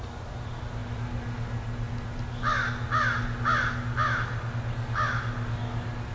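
A crow cawing five times: four quick caws about half a second apart, then one more after a short pause, over a steady low hum.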